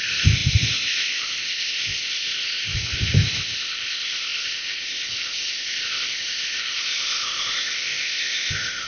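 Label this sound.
angle grinder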